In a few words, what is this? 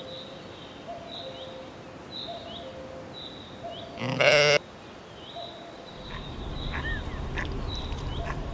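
sheep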